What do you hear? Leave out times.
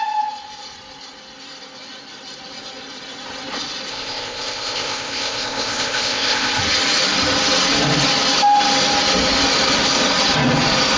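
Steam locomotive in SECR livery.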